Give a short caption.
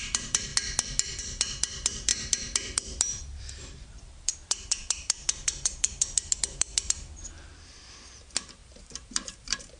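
Quick, even hammer taps on a steel punch driving out the pad retaining pins of a VW Bus front brake caliper, each strike ringing metallically.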